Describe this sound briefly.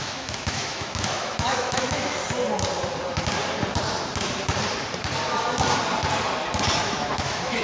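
Basketballs bouncing again and again on an indoor sports-hall floor during dribbling drills, with voices talking in the background.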